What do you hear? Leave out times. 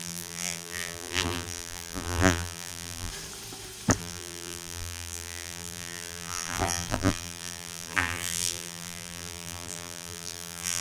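Gulab jamun deep-frying in oil in an aluminium kadai: a low steady sizzle broken by scattered sharp clicks and knocks, about ten in all.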